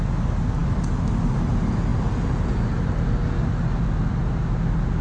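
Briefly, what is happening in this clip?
Road traffic.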